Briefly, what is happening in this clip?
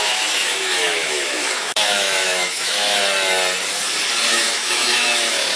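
Angle grinder with a sanding disc grinding a steel knife blade.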